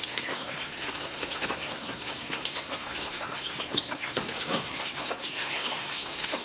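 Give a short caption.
Water splashing and trickling as salted napa cabbage is rinsed and rubbed by hand in a basin of running water.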